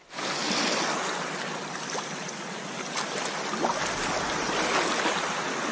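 Small sea waves washing over a stony, pebbly shoreline: a steady rushing hiss.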